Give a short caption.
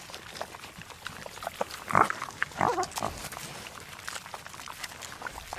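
Macaques calling.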